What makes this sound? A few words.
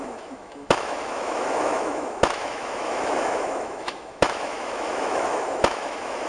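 pistol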